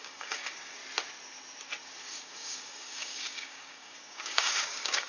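Handling noise from a disc-bound paper planner: a few light clicks and soft rustles as it is moved on the table, then louder rustling near the end as it is picked up.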